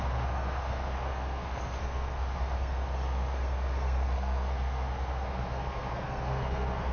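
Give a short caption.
Shallow gravel-bed stream flowing steadily.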